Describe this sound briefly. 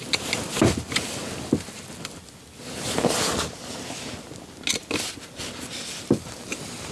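Scattered small clicks and knocks of a hex key and Headshok fork parts being handled on a workbench.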